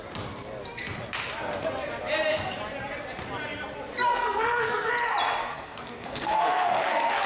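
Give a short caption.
A basketball being dribbled and bounced on a hardwood gym floor during live play, mixed with the voices of players and spectators.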